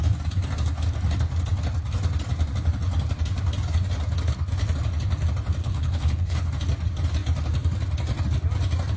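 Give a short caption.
Corvette V8 running through open headers with a choppy, loping idle from a big camshaft, just after its first start-up following the engine swap.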